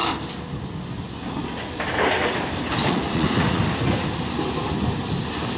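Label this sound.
excavator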